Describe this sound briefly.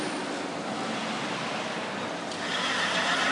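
Steady background din of a busy indoor exhibition hall.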